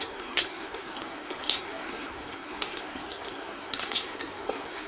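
Cooked shrimp being peeled by hand: scattered small crackles and snaps of the shell being pulled apart, spread irregularly over a few seconds.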